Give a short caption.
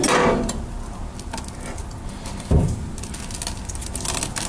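Hands working under a tipped-up lawn mower deck, clearing string and old grass from around the blade and spindle: scattered small clinks and scrapes.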